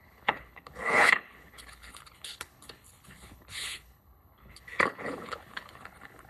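Handling noises at a workbench: plastic parts bags rustling and crinkling, with parts rubbing and scraping on the bench. There is a louder rub about a second in and another at about five seconds, with scattered small clicks between.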